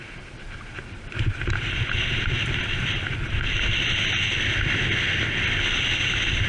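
Mountain bike ridden over a rough dirt trail, heard from a camera on the bike: steady wind noise on the microphone with the rumble and rattle of tyres and frame over bumps. Scattered sharp knocks from the bike hitting ruts and stones, the loudest about one and a half seconds in.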